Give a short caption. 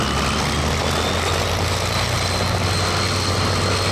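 Messerschmitt Bf 109's V12 piston engine running steadily at low power with the propeller turning.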